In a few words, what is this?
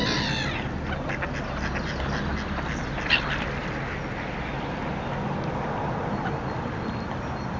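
duck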